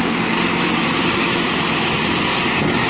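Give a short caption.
JCB 3DX backhoe loader's diesel engine running as the machine works, its pitch rising and falling.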